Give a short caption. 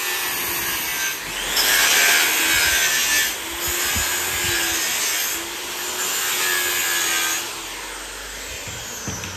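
Angle grinder grinding a steel knife blade clamped in a vise.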